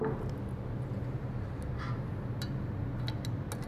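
Metal clanks and light ticks of tools and valve parts being handled while a small-block Chevy cylinder head is stripped down. Two louder ringing clanks come right at the start, then scattered small clicks over a steady low hum.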